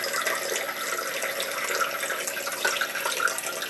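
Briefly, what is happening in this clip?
Thin streams of water trickling steadily from the small product and waste-water tubes of an RO/DI filter into shot glasses, a continuous fluttering splash.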